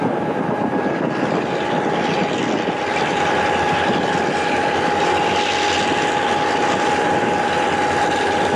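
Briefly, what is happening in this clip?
Diesel freight train running.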